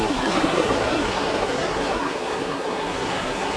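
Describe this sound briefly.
Waves washing on the shore, with wind noise on the microphone, as a steady rushing noise.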